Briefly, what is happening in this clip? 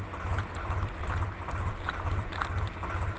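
Plastic toy tractor and trailer rolling over dry, cloddy soil: gritty crunching with scattered small clicks as the wheels ride over lumps of earth, over a low pulsing rumble.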